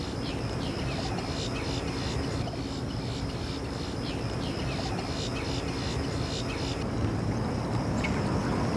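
Steady high-pitched insect drone with a run of short chirps, about three a second, over a low steady hum; the chirps and the hum stop about six and a half seconds in.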